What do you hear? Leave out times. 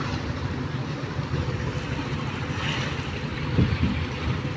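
A river cruise motor ship's diesel engines running with a steady low hum as it pulls away from the quay, with wind on the microphone.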